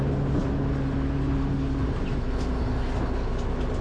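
Fishing boat's engine and hydraulic net hauler running steadily as a trammel net is hauled aboard: a constant low drone with a pitched hum that drops away about two seconds in, and a few light ticks of net and gear.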